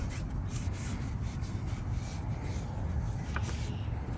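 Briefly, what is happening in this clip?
Terry cloth rag rubbing and wiping over a bicycle's painted frame and crank guard, applying protectant in short, irregular swishing strokes over a low steady rumble.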